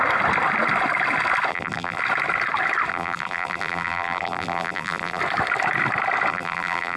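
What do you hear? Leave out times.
Underwater ambience picked up by a submerged camera.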